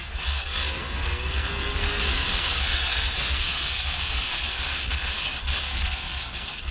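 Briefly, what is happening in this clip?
Two-stroke engine of a Gilera Runner scooter with a Malossi 172 kit revving up through the gears.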